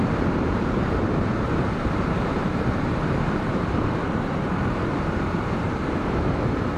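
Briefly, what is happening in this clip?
Yamaha YB125SP's 125 cc single-cylinder engine running at a steady cruise, with wind and road noise on the microphone.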